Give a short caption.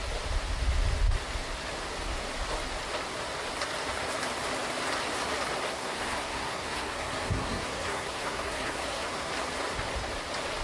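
Hurricane rain falling steadily as an even hiss, with a few brief low rumbles now and then.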